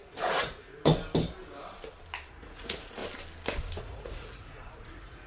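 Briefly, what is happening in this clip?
Cardboard trading-card mega box being opened by hand: scattered scrapes, rips and taps as the seal is broken and the flaps are folded back.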